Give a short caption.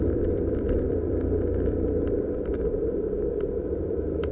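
Suzuki Jimny JB23's 660 cc turbo three-cylinder engine and tyre noise heard inside the cabin while cruising: a steady drone with a low rumble.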